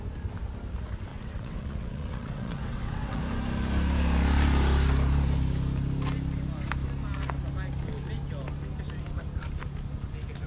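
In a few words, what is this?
motorcycle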